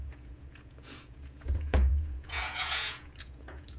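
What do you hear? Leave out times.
Spoon clicking and scraping against a plate of fried rice while eating, in scattered light clicks.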